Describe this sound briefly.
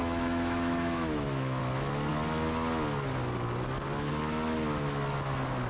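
An airboat's engine and propeller running loud.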